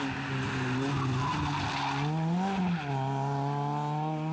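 Rally car engine at high revs through a bend, its pitch rising about two and a half seconds in, then dropping sharply at a gear change and climbing again. Tyre skid noise rises around the middle.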